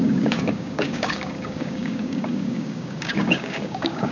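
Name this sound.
water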